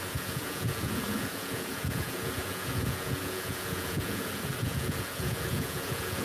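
Irregular low thumps and rumbling on the phone's microphone, several a second, over a faint steady low hum.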